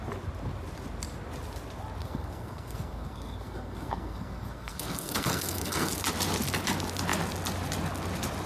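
Horses walking, first faint hoofbeats on soft ground. About halfway in, louder, dense clattering and crunching of hooves on loose river gravel and stones.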